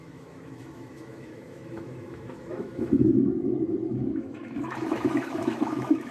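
Mansfield Maverick dual-flush toilet flushing: a quieter steady water sound at first, then a loud rush of water draining from the bowl about three seconds in, which tails off near the end.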